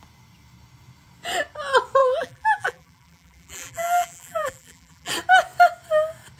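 A woman's high-pitched, wordless vocal sounds in three short spells, her voice sliding up and down.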